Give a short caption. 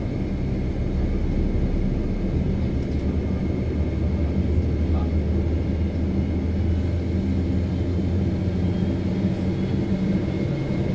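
Steady cabin noise inside a Boeing 767-300ER on the ground: a low rumble and hum of engines and air systems.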